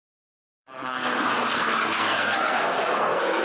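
Engine noise of the Screamin' Sasquatch in flight. It is a Waco Taperwing replica biplane with a 450 hp nine-cylinder radial piston engine and a jet engine mounted underneath. The sound starts suddenly about half a second in, after silence, and then runs steady and loud.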